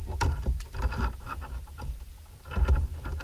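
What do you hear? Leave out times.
Water slapping and lapping against a plastic kayak's hull in irregular bursts.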